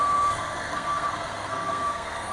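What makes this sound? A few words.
reversing alarm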